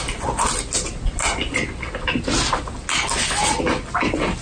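Close-miked chewing and lip smacking, a string of faint, irregular wet clicks as a mouthful of french fries is eaten.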